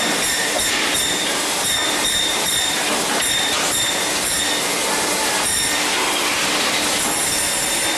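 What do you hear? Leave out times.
Braher table band saw running and cutting fish. High-pitched squealing tones from the blade come and go over a steady running noise, with a few louder swells.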